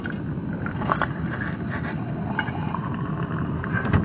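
Light metal clinks and scrapes as a press-style plunger lid with its mesh filter is lifted out of a metal coffee pot, with a few sharp clicks about a second in, over a faint steady hiss.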